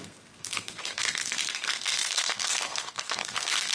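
A Shopkins foil blind bag crinkling as hands pick it out of the case and work it open. A dense crackle starts about half a second in and keeps on.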